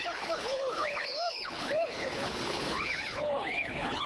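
Rushing, churning water of a wild-water slide channel splashing over the camera, with people shrieking and shouting over it in short rising and falling cries.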